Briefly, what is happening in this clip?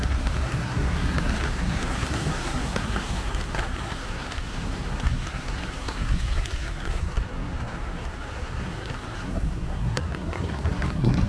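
Steady rain pattering on an umbrella, with many sharp drop ticks over a low rumble of wind and passing traffic.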